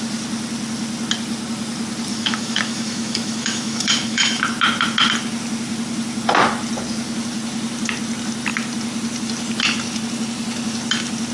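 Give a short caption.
Wooden spoon tapping and scraping against a stainless-steel saucepan in scattered clicks and knocks, as pesto and tomato purée are knocked off the spoon into the sauce. A steady low hum runs underneath.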